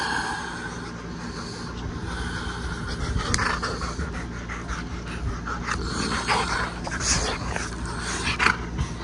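Husky dog panting steadily while play-biting, with a few short soft rustles.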